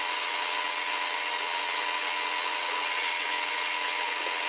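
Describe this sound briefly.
Sandblasting gun firing compressed air and abrasive media inside a blast cabinet: a steady, unbroken hiss with a steady whine underneath, as rust and paint are stripped from small steel toy-truck parts.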